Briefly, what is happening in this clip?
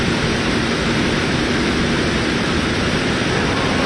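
Steady rushing noise of falling water from a waterfall, even and unbroken, with a faint steady hum underneath.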